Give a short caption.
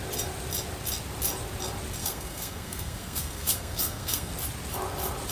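Double-edge safety razor making quick, short strokes against the grain over lathered chin stubble.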